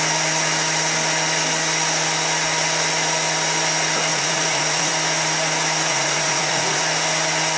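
Thermomix motor running at a steady high speed, whipping cashew sauce smooth again after it has settled.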